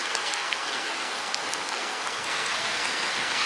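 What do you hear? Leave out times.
A cat licking a lickable treat from a squeeze tube, a few faint small clicks over a steady hiss like rain or rushing water.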